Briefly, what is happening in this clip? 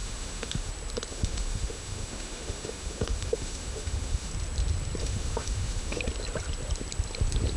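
Underwater sound picked up by a submerged camera: a steady low rumble of moving water with many scattered sharp clicks and crackles.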